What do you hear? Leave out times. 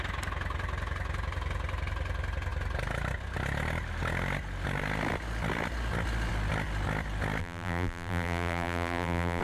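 Ursus C-360 tractor's four-cylinder diesel engine running at idle, heard close to the engine bay.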